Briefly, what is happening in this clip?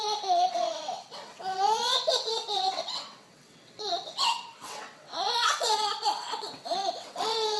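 A baby laughing in repeated high-pitched bursts.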